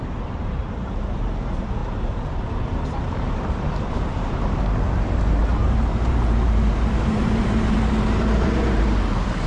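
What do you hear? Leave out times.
City road traffic.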